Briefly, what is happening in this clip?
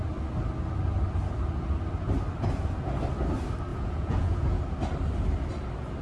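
Riding inside a Siemens SD660 light rail car in motion: a steady low rumble of wheels on track, with a faint whine that slowly rises in pitch.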